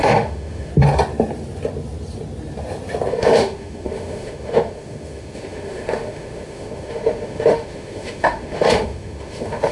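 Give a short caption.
Scattered handling noises.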